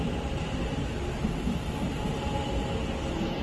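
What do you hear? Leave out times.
Taiwan Railway EMU900 electric commuter train departing and running past along the platform of an underground station: a continuous rumble of wheels and running gear with a steady whine layered over it.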